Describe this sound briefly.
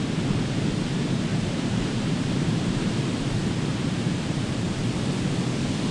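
Ocean surf breaking close by: a loud, steady, dense wash of noise.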